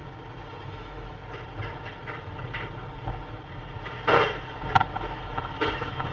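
Tornado wind roaring around a house in a steady low rumble like a train, with sharp bangs of debris striking about three and a half and four and a half seconds in.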